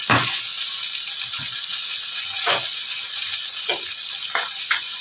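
Hot cooking oil sizzling steadily as food fries in a pan, with about six sharp clicks and knocks, the loudest shortly after the start and near the end.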